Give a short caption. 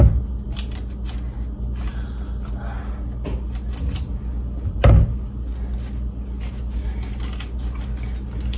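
A metal spoon scraping soft roasted butternut squash flesh from its skin.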